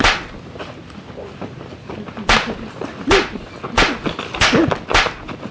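Staged fistfight hits: about eight sharp punch and slap cracks, unevenly spaced and coming faster in the second half.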